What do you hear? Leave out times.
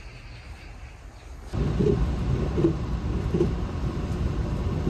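Low room hum with a few faint clicks.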